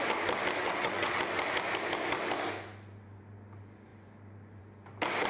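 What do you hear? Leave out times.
A large metal baking tray, gripped by its edges, is rattled back and forth on a marble counter in a fast run of knocks to settle and level the semolina harissa batter.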